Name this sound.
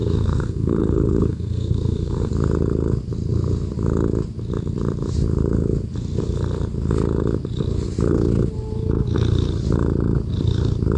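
cat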